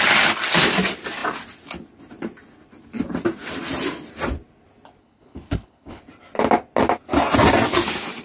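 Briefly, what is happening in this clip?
A cardboard shipping box being opened by hand.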